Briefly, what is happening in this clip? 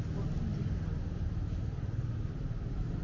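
City street ambience: a steady low rumble of road traffic.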